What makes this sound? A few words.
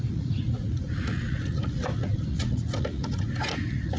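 intake manifold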